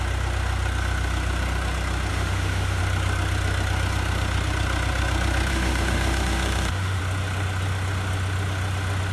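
Fiat 600 tractor's diesel engine idling steadily. About six and a half seconds in, the deepest part of the rumble drops away abruptly.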